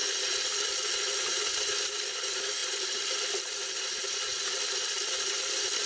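Automatic game feeder's electric spinner motor running at full speed with a steady hum, flinging grain that scatters with a continuous hiss, on a 10-second test cycle.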